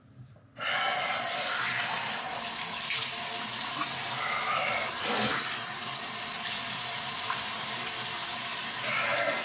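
Bathroom sink faucet turned on about half a second in, water running steadily into the basin, then shut off abruptly at the end. A couple of faint splashes are heard from hands in the water.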